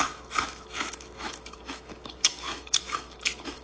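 Crunching of a person chewing very crispy deep-fried dried snakeskin gourami, bones and all, with several sharp crunches a second.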